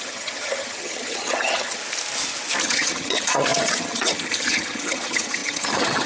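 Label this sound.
cooking gravy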